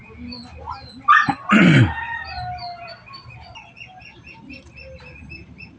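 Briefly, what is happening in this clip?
A dog yapping in short runs of two to four barks.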